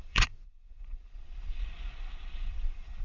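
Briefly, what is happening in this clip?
Mountain bike riding fast over a dirt forest trail: a steady low rumble of wind on the camera mic and the bike rattling over the ground.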